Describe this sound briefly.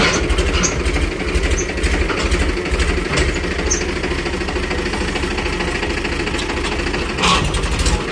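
Powertrac Euro 50 tractor's three-cylinder diesel engine running at low revs while it pulls a loaded farm trolley forward. Several sharp knocks and clanks come through, most of them in the later half.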